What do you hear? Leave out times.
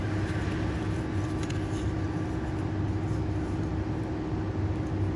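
Steady low background hum, with three sharp clicks from handling a fishing hook held in a vise and braided line.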